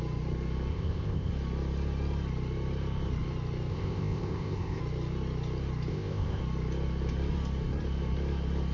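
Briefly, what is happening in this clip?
Motorcycle engine running steadily under way.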